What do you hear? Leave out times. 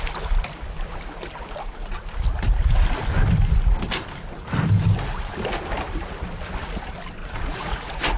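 Westsail 32 sailboat under sail: water rushing along the hull and wind buffeting the microphone in uneven gusts, with a few short sharp knocks.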